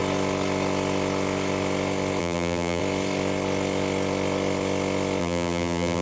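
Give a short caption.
Secondhand direct-drive piston air compressor with a 2.5 hp electric motor running steadily under load, pumping its 40-litre tank up from empty.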